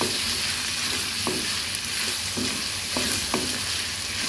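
Diced potatoes, onions, green chillies and tomatoes sizzling in oil in a metal wok while a spatula stirs them, scraping and knocking against the pan several times. The steady sizzle comes from the vegetables being sautéed.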